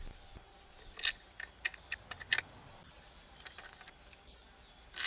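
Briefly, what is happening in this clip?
Scattered metallic clinks and clicks of steel bolts and hand tools while the Allen-head bolts of a scooter's CVT cover are fitted and driven in with a 5 mm Allen socket.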